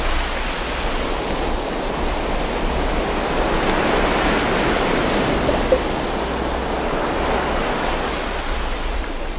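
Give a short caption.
Steady rushing wash of water heard through an underwater camera housing while snorkelling, swelling and fading slowly.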